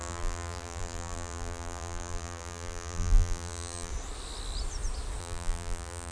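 Low rumble of wind buffeting the microphone, with a thin, steady high insect buzz and a few short bird chirps about four and a half seconds in.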